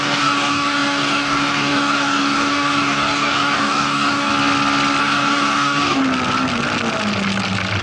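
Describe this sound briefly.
Rally car engine heard from inside the cabin.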